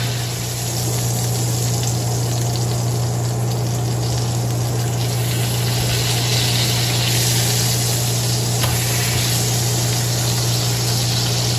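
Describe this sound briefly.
Ribeye steak sizzling steadily in hot oil in a wok, over a constant low hum.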